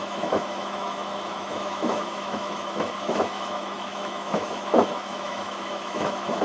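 Irregular soft taps and knocks as raw qoğal dough rounds are set down in a metal baking pan and the pan is handled. The loudest knock comes about four and a half seconds in, over a steady low hum.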